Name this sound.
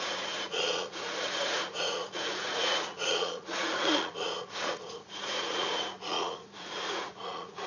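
blowing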